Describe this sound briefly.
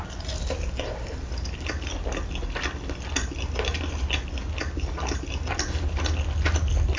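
Close-miked chewing and biting of spicy braised beef short ribs (galbi-jjim), with many small wet clicks and crackles, and the odd clink of chopsticks or the rib bone against the metal pan.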